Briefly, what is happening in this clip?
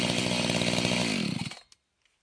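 Echo CS-590 Timberwolf two-stroke chainsaw with its muffler baffle removed (muffler mod), cutting through a stump under load at a steady high pitch.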